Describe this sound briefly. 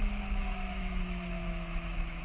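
Sport motorcycle engine at speed with heavy wind rush on the microphone. The engine note steps between pitches early on.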